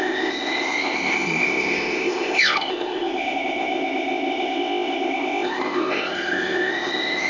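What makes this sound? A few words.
electric motor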